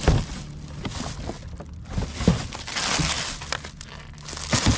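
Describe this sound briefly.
Plastic wrapping crinkling and rustling around a boxed spin mop and bucket as it is handled, with three knocks along the way.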